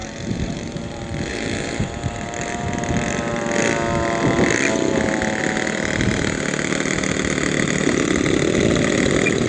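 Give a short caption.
Twin model-aircraft engines of a large RC P-38 Lightning running at low throttle on the ground.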